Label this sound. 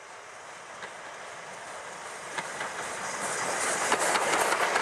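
steam train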